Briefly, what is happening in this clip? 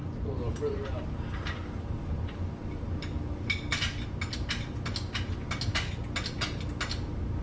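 Hydraulic floor jack being pumped by its long handle, giving runs of sharp metallic clicks and clanks as it raises an ATV. A steady low hum runs underneath.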